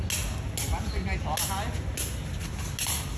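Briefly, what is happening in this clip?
Shuttlecock being kicked back and forth with the feet.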